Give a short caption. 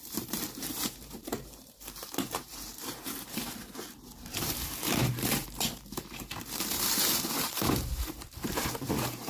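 Clear plastic wrap crinkling and corrugated cardboard tearing as a wrapped box is pulled open by hand, with irregular rustles and a few sharper rips.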